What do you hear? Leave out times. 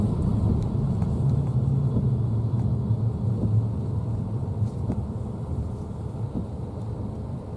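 Car cabin road noise.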